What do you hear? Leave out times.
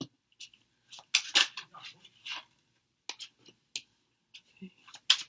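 Tarot cards being drawn from the deck and laid down one after another.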